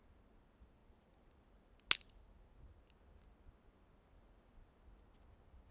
Sound effects > Human sounds and actions
Snapping and breaking of small dry twigs and branches.
forest, breaking, snap, foley, crackle, wood, branch, twigs